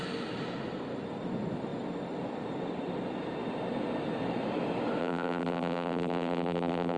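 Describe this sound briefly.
São Paulo Metro Line 1 train pulling out of an underground station.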